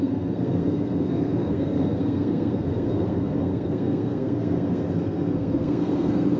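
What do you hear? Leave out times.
Airbus A320neo cabin noise in flight.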